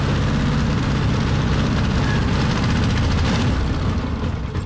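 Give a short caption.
Harley-Davidson engine of a 1920s home-built light plane running loud and steady at taxiing power, spinning the propeller.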